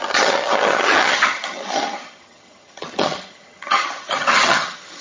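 Cardboard box and paper contents being handled: rustling and scraping for about two seconds, then a few short scuffs and taps as the paper inserts are pulled out and leafed through.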